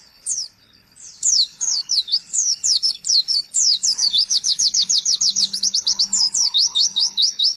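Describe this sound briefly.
A pleci (white-eye) singing its 'tembakan'.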